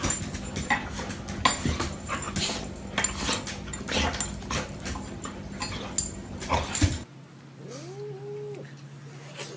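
Two cats tussling on a wooden chair: a dense run of scuffling knocks and scratches over a low steady hum. Near the end this cuts off, and a single drawn-out animal call rises, holds and falls.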